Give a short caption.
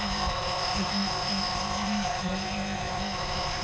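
Small quadcopter drone hovering, its four propellers giving a steady buzzing whine.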